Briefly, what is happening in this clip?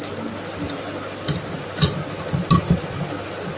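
Irregular small clicks and taps of a hard drive and its circuit board being handled and worked loose on a wooden table.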